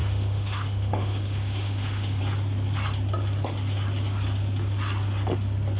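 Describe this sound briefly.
Spiced mutton sizzling in oil in a non-stick pan, stirred and scraped with a wooden spatula, with scattered light knocks of the spatula against the pan.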